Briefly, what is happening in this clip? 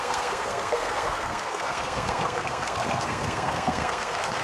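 Water running steadily along a mountain water canal: an even rushing hiss.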